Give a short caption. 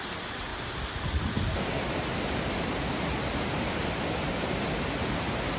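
Steady rushing noise of torrential rain and flood water.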